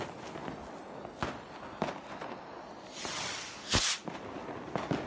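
Small star-shell fireworks rocket (Leuchtkugelrakete): its lit fuse sputters and hisses, with scattered sharp pops. About four seconds in, the hiss builds and the propellant charge ignites with a loud rushing burst as the rocket lifts off.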